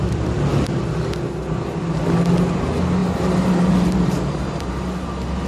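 Street traffic: a motor vehicle's engine running with a steady low hum that swells a little around the middle, over general street noise.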